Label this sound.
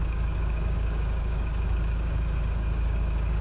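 boat engine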